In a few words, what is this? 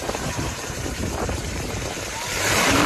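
car engine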